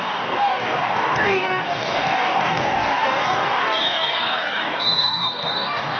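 A volleyball bouncing and being struck on a gym floor, with short referee whistle blasts, the strongest near the end, over the steady chatter of voices in a large gym hall.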